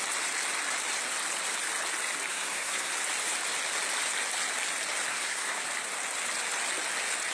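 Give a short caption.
Muddy floodwater rushing fast along a road.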